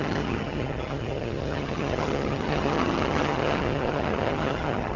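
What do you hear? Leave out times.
Surf washing and breaking over rocks at the water's edge, loud and continuous, with heavy wind buffeting on the microphone that swells and eases.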